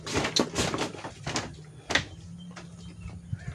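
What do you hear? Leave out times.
Handling noise on a handheld camera's microphone.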